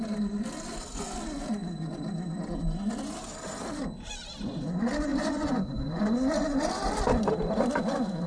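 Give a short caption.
A 1/10 scale RC rock crawler's 21T 550 brushed electric motor and geartrain whining, the pitch rising and falling in smooth swells as the throttle is fed in and eased off while crawling over rock.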